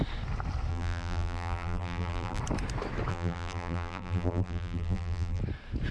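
Wind buffeting a helmet camera's microphone as a mountain bike rolls fast down a dirt and gravel trail, with tyre crunch and scattered clicks and rattles from the bike and stones.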